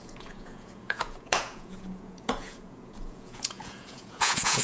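A few light taps and clicks of handling the open camera body, then about four seconds in a loud, rough rushing of air blown into the light-seal channels to speed the evaporation of the isopropyl alcohol.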